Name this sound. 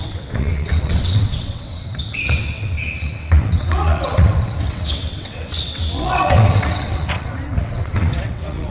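buzzer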